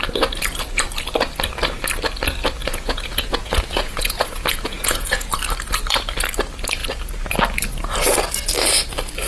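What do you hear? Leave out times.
Close-miked eating sounds: a person biting into and chewing a glossy, lightly pan-fried braised food, with many small, irregular wet clicks and smacks.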